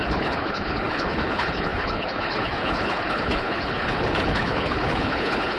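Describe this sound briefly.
Steam-hauled passenger train running along the line, heard from an open carriage window.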